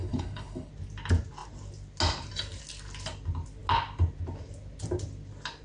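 Wet, sticky squelching of hands working cooked lamb chops through thick gram-flour (besan) batter on a glass dish, with scattered small clicks and a few sharper ticks, the sharpest about one and a half and three and a half seconds in.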